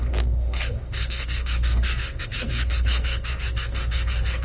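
Felt-tip marker scribbling back and forth on a coloring-book page, a faint run of quick scratchy strokes, several a second, starting about a second in.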